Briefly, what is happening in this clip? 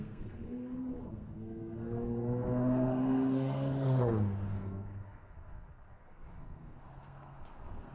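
A motor vehicle's engine accelerating on the street.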